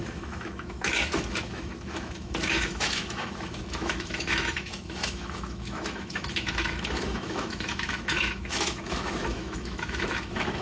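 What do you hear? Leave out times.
Raw green peanuts in their shells clattering into the inner pot of an electric pressure cooker as they are pushed off a metal baking tray by hand: a continuous, uneven patter of small clicks and knocks.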